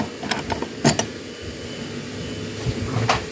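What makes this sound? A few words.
hand tools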